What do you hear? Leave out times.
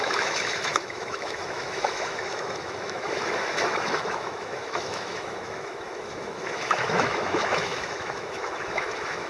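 Choppy sea water sloshing and splashing against a sea kayak's hull, surging irregularly, with wind buffeting the microphone.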